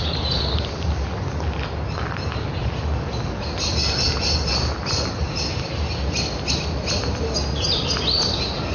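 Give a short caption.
Birds calling in garden trees.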